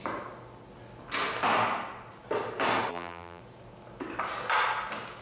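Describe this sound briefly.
Handling noises: a string of about six knocks and clunks, each trailing off briefly, as objects are moved and set down.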